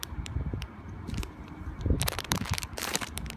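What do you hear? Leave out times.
Clear plastic packaging crinkling as a squishy toy wrapped in it is handled and turned.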